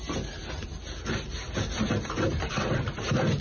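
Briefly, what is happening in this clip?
Sponge float rubbed back and forth over fresh stucco, floating the patch smooth.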